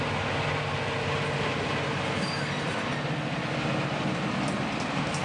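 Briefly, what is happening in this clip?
A Class 55 Deltic diesel locomotive's Napier Deltic two-stroke engines running as it moves slowly past along a platform, a loud steady drone.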